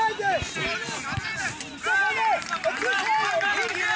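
Several voices shouting and calling out at once across a football pitch, overlapping shouts with rising and falling pitch.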